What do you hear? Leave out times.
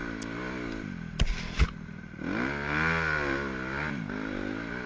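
Motocross dirt bike engine, heard from the rider's helmet, revving up and dropping off again and again as it is ridden around a sandy track.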